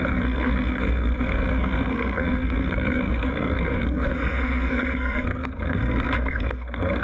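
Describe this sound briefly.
Riding noise of a Giant Trance mountain bike heard from a GoPro mounted low on its frame: steady loud rumble of wind and tyres on pavement, with knocks and rattles from the bike over bumps.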